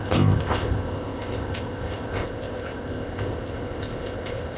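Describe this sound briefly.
Wooden chairs and stage props being picked up, moved and set down on a wooden stage floor.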